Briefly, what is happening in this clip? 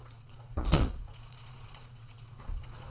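Handling noise while unpacking items at a table.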